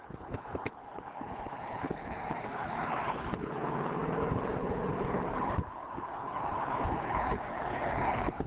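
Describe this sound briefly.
Cars accelerating past on a highway, heard from a moving car with the window open.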